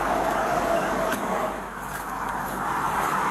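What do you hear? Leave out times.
Road traffic noise beside a two-lane highway, picked up on a police body camera: a steady rush of tyre and engine sound.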